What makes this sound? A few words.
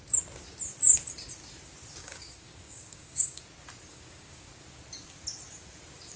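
bird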